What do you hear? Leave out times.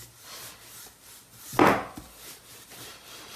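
Wooden rolling pin rolling out puff pastry dough on a wooden board, faint rubbing and light taps.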